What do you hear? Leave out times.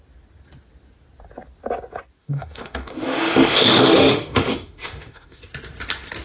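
Hands pushing metal pliers, scissors and plastic-packaged hooks and line across a plastic cutting mat: a few light knocks.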